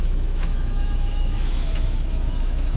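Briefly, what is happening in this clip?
Steady low rumble of a coach bus engine heard from inside the passenger cabin, with a few sharp clicks and creaks of the bus body.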